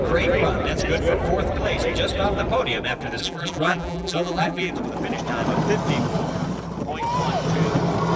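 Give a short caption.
Voices and crowd noise around a four-man bobsled finishing its run on the ice track.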